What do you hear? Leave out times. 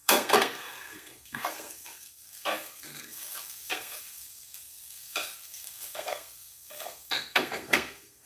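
Chopsticks clicking and scraping against plates and an electric griddle in scattered clinks.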